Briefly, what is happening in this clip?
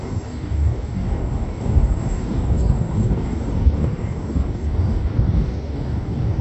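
Express passenger train hauled by a diesel-electric locomotive pulling away on the rails: a steady low rumble of wheels and engine.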